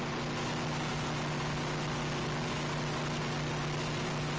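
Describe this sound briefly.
Microwave oven running with a steady hum and dense hiss, boosted loud and distorted.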